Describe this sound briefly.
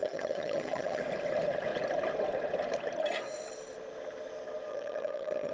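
Scuba regulator breathing heard underwater.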